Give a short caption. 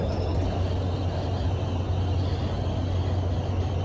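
Single-decker bus with a Cummins ISBe diesel engine and Voith DIWA automatic gearbox running under way.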